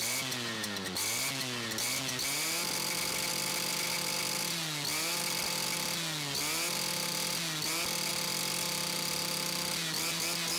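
Stihl FS230 brush cutter's 40.2 cc two-stroke engine running at high revs. Its pitch dips and climbs back as the throttle is eased off and opened again: three quick dips in the first three seconds, then held steady with three more brief dips.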